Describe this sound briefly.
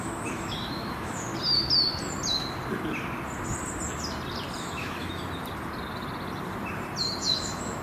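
Small birds chirping and calling in short, scattered bursts of high notes, over a steady background hiss.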